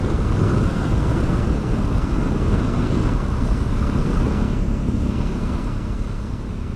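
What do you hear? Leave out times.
A motorcycle on the move.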